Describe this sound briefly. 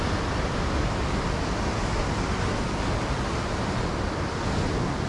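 Steady rush of ocean surf washing onto the shore, mixed with wind on the microphone.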